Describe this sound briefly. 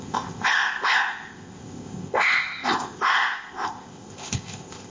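A dog barking, mostly in pairs of sharp barks.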